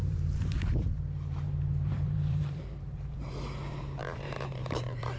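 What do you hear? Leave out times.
A big catfish being landed on a grassy bank: splashing, rustling and scattered knocks as it is hauled out and gripped.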